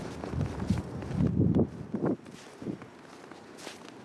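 Footsteps of the person filming, walking on a thinly snow-covered driveway and yard: a run of low, irregular thuds, loudest about one and a half seconds in, then fainter steps.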